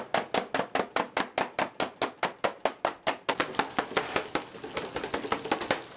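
Kitchen knife chopping fast and evenly on a cutting board, about five strokes a second, stopping a little under three and a half seconds in. After that comes a steady hiss with light clatter.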